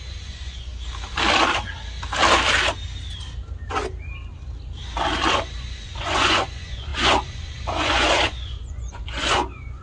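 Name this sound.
plastering float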